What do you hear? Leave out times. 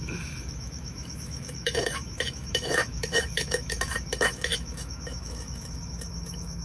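A metal spoon scrapes and clinks against a pressure cooker and steel plates as rice is served.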